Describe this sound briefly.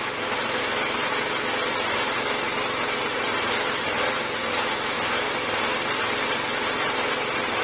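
Sandblast gun hissing steadily inside a blast cabinet as abrasive is blown against a drill's housing parts, with a steady motor hum underneath.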